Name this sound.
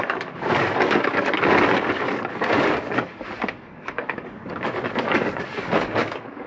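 sack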